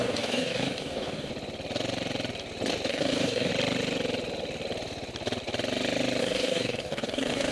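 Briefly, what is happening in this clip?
KTM 450 four-stroke dirt bike engine being ridden off-road.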